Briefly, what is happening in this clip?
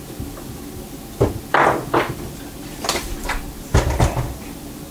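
The plastic top lid of an Apple IIe being handled and set back onto the case: a scattered series of light knocks and clicks.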